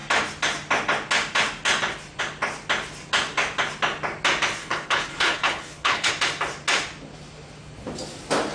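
Chalk writing on a blackboard: quick tapping, scratching strokes, about four a second, as kanji are written, stopping about seven seconds in. A couple of softer scuffs follow near the end, over a faint steady low hum.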